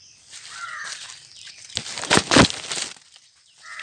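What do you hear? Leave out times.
Rural outdoor ambience.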